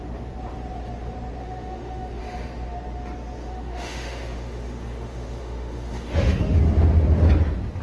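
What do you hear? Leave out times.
Seibu 2000 series electric train running, heard from inside the car.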